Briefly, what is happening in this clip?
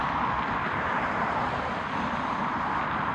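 Jet aircraft engine noise: a loud, steady rush that swells and eases in slow waves.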